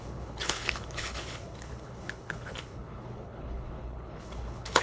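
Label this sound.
plastic packaging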